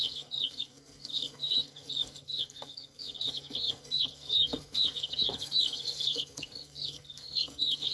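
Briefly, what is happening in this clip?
A brood of young, partly feathered chicks cheeping without pause.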